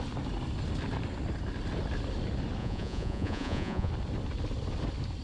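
Wind rushing over the action-camera microphone and steady tyre rumble as a Santa Cruz Nomad full-suspension mountain bike rolls fast down a dirt trail, with a few small knocks from the bike.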